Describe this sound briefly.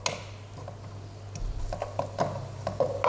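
Wooden spatula stirring garlic and ginger in oil in a non-stick wok, knocking and scraping against the pan in irregular taps.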